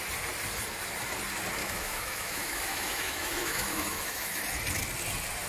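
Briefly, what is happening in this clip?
Tinplate O-gauge toy tram (Ikaria Brno) running steadily along tinplate track, with a continuous motor and wheel noise.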